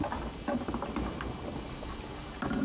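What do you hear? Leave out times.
Hands handling a netbook's plastic case: scattered small clicks, taps and scrapes as the keyboard and palm rest are pressed down and the machine is turned over on a table.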